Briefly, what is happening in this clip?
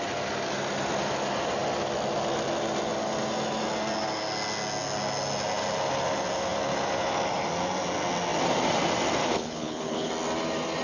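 A long procession of classic two-stroke mopeds riding past one after another, many small engines buzzing at once, their pitches rising and falling as riders pass and change throttle.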